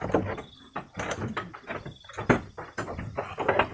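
Goat bleating in a series of short, rough calls, with sharp knocks among them.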